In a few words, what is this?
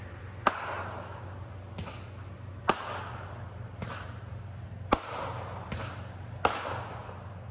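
fireworks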